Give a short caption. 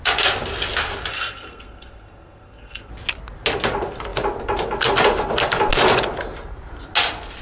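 Hand rivet gun being worked on a blind (pop) rivet in a metal door hinge: clicking and rattling as the handles are squeezed.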